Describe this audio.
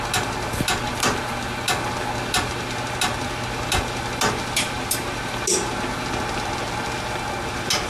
Sound effects > Objects / House appliances
stove clicks
The sound of my old rental stove creaking as the burner heats up. It's rather rhythmic.